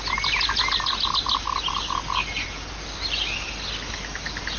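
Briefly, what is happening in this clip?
Nature ambience of small animal calls.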